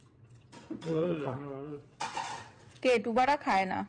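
Voices at a meal table, with dishes and steel serving spoons clinking and scraping, and a short hiss-like rustle about halfway through.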